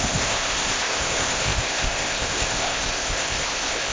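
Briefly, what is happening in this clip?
Steady rain falling on water, an even continuous hiss with no change in level.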